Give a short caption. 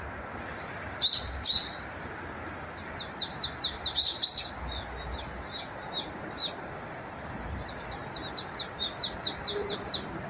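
Small woodland birds calling: three quick runs of high, rapid chirps.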